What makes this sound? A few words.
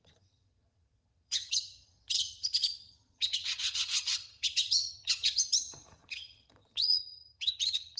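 shrike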